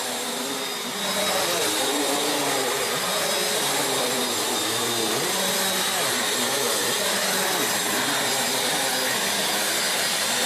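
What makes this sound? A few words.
vacuum cleaner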